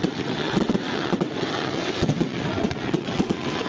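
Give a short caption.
Fireworks display.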